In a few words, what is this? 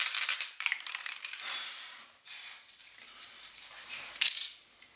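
spray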